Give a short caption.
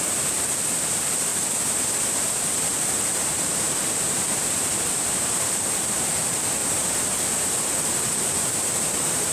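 Loud, steady rush of Niagara Falls' water crashing onto the rocks close by, an unbroken roar of falling water.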